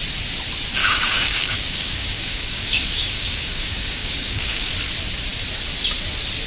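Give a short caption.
Insects buzzing steadily at a high pitch, with faint bird chirps. A few short hissy scratching noises cut in.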